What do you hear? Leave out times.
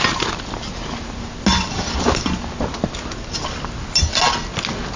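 Handling noises.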